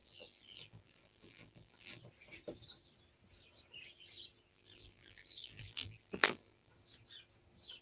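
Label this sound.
metal parts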